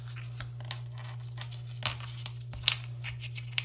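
Gloved hands fumbling with snap-together plastic ball-mould halves on a paper towel: soft rustling and crinkling with a few light plastic clicks, over a steady low hum.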